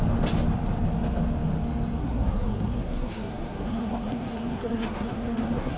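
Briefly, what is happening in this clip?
Van Hool AG300T articulated trolleybus running on its auxiliary diesel engine, heard from inside the cabin.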